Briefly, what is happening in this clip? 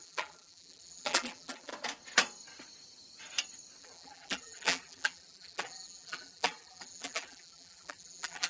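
Crickets chirping steadily in a high, pulsing trill, with scattered sharp clicks and knocks throughout, several of them loud.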